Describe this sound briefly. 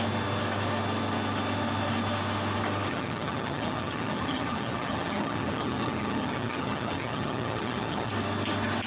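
Metal lathe running while a carbide tool turns 303 stainless steel.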